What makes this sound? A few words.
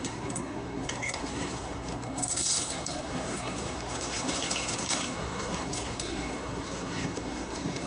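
coins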